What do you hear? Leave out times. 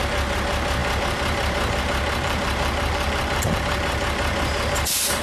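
Medium-duty truck carrying a tree spade, its diesel engine running steadily with a held whine, broken by several sharp clanks.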